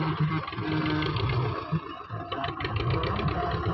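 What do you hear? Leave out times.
Belarus tractor's four-cylinder diesel engine running steadily.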